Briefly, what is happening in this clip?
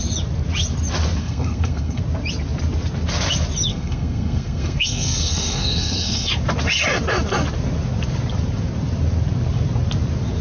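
Young long-tailed macaques squealing in high-pitched bursts, several times, the squeals rising and falling in pitch, over a steady low rumble.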